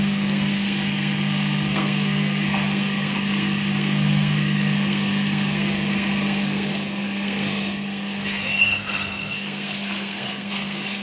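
Electric cut-off saw running with a steady hum. In the second half its circular blade cuts through an aluminium window profile, a harsh, uneven sawing with a high ringing tone that is loudest about eight and a half seconds in.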